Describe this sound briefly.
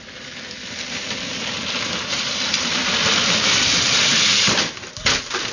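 A child's small go-kart approaching on asphalt, its tyre and motor noise swelling steadily louder as it comes up close.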